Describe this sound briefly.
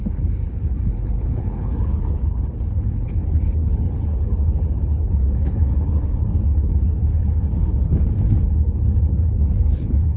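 Car driving on city streets: a steady low rumble of road and engine noise.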